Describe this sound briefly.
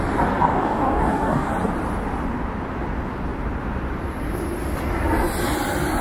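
City street traffic, cars passing on a wide road.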